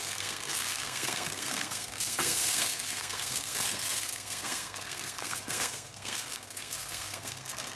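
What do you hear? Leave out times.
Oven parchment paper and aluminium foil crinkling and rustling as hands fold and press them around a joint of meat.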